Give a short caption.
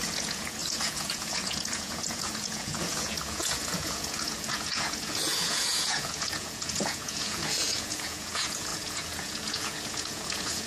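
German Shepherd puppies eating dry kibble from a stainless steel feeding pan: irregular crunching and sharp clicks of kibble against the metal.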